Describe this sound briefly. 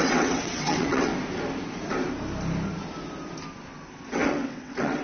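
Flat-bed pneumatic screen printing machine working.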